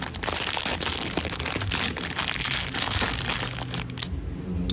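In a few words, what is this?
plastic bag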